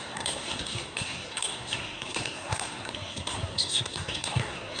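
Table tennis rally: a celluloid ball struck back and forth, sharp clicks off bats and table roughly once a second.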